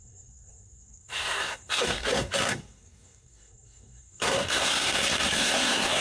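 Ryobi cordless drill driving screws into wooden floor framing. It runs in a few short spurts, then in one steadier run of about two seconds near the end.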